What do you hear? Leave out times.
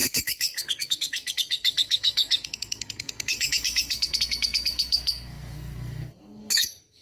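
Lovebird ngekek.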